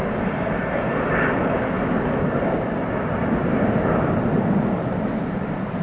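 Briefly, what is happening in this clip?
Four GE CF6-80C2 turbofans of a Boeing 747-400 freighter at takeoff thrust.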